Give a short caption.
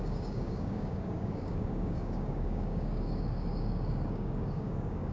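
Steady rushing cabin noise of a Boeing 787 airliner, the even drone of its engines and air heard from a passenger seat.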